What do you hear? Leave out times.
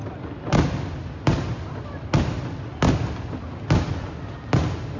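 Aerial firework shells bursting overhead in quick succession.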